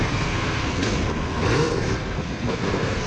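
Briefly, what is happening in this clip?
Yamaha motocross bike's engine, heard on board, revving up and down over and over as the rider works the throttle around a dirt track.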